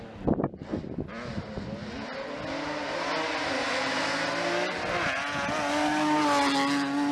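BMW E30 rally car's engine revving hard: quick rising-and-falling blips of revs in the first second or so, then a climbing, steadily louder engine note as the car comes close, held at high revs near the end.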